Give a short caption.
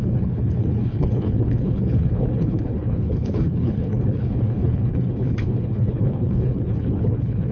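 Mitsubishi Pajero Mini driving steadily along a rough unpaved road, heard from inside the cabin: the engine holds an even note over the low rumble of the tyres on gravel and dirt, with a few faint ticks.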